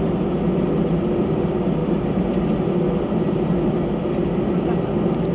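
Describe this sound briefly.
Steady cabin drone of an Airbus A319 airliner taxiing, heard from a window seat over the wing: jet engine hum and rumble with faint steady tones, holding an even level.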